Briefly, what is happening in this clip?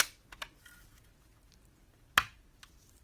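Scattered sharp clicks and taps of small painted tin toy parts being handled and worked by hand.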